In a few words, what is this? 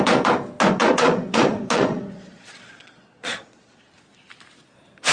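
air filter tapping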